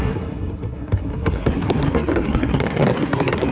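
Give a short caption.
Aerial fireworks display: a dense, continuous run of bangs and crackling.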